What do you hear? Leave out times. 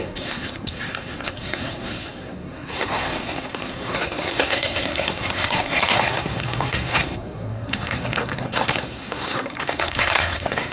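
Clear plastic cellophane sleeves around stationery items crinkling as they are handled and shifted around on a desk, in irregular bursts of rustling.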